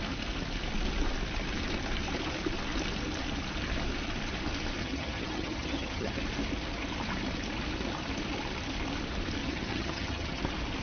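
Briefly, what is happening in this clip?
Water fountain splashing and trickling steadily, with now and then a slightly louder splash.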